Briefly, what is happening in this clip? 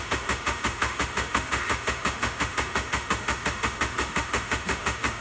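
Jet ski engine being cranked over by its electric starter in one long steady run with an even rhythm, turning over without catching.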